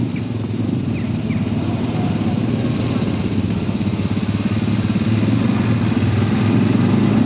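Engines of two 700 cc four-stroke ATVs running as they drive toward the listener, growing steadily louder as the nearer one approaches.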